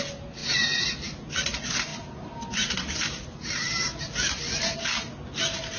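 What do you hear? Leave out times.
LEGO Rubik's Cube-solving robot at work: its motors whir and the cube's layers click and scrape as they are twisted, in a string of quick, irregular clacks.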